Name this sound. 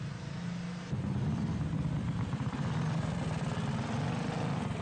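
go-kart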